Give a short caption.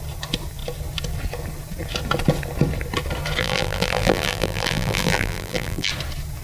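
Hands working a rubber boot off a centrifuge drive spindle and handling small metal parts inside the stainless steel rotor chamber.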